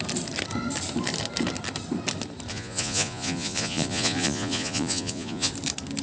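Clear plastic wrapping crinkling and crackling as hands peel it off a statue, a dense run of quick sharp crackles.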